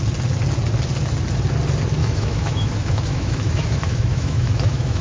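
Sticky rice cakes sizzling in oil on a wide flat pan, with scattered light crackles, over a steady low rumble.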